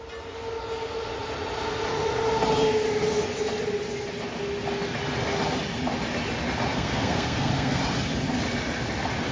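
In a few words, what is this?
train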